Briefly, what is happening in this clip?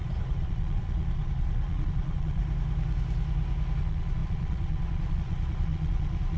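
Ferrari Dino 246's V6 engine idling steadily, heard from inside the cabin.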